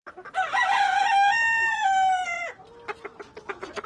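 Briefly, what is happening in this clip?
A flock of chickens clucking while they peck at azolla in a metal rack feeder.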